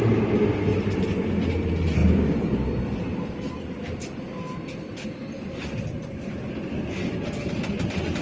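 Metro train slowing to a stop at a station, heard from inside the car: the motor whine falls in pitch and fades, leaving a rumble with scattered clicks and a couple of brief squeaks as it halts.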